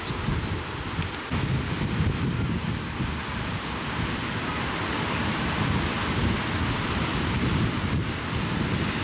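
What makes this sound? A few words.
wind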